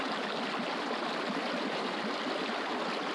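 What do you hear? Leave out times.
Shallow, steaming hot-spring creek running over rocks right by the microphone: a steady rushing of water.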